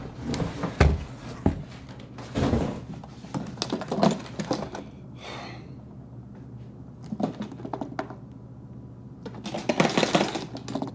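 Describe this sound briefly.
Film sound of objects being handled: a string of thuds, knocks and clicks.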